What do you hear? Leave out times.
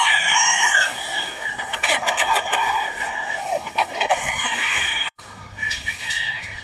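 Gamefowl roosters crowing again and again, calls overlapping one another, with hens clucking in between.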